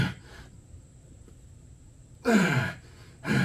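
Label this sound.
grunting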